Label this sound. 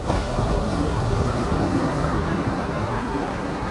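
waves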